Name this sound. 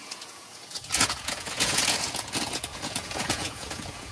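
handling noise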